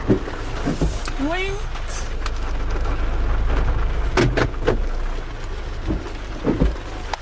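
Inside a slowly moving car: a low, steady engine and road rumble, with a few sharp clicks about four and a half seconds in.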